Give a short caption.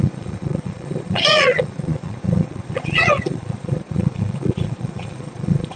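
Young kittens mewing faintly.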